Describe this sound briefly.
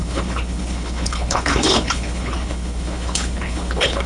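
Eating sounds close to the microphone.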